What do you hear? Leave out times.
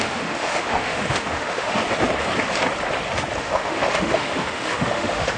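Wind buffeting the microphone over choppy open sea, with water splashing and lapping steadily; the sharper splashes come from swimmers' arm strokes.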